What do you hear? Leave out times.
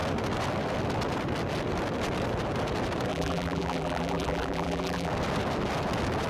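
Strong wind rushing over the microphone at an open carriage window, mixed with the steady running noise of a moving passenger train.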